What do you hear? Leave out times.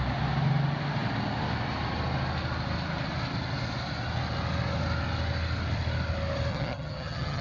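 Freightliner Coronado SD dump truck's Detroit Diesel 14.8-litre six-cylinder engine running steadily, with a loud even hiss over the low engine note.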